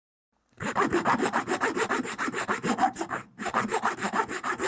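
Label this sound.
scraping tool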